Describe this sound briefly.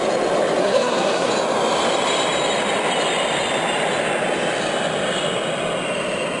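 Twin model gas-turbine jet engines on a go-kart running at power: a high whine over rushing jet noise.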